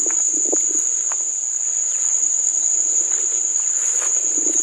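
Steady high-pitched trill of insects. Soft rustling footsteps on dry straw can be heard at the start and again near the end.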